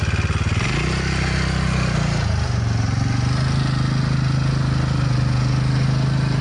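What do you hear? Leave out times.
An ATV's engine running as it is ridden, its pitch rising and falling with the throttle.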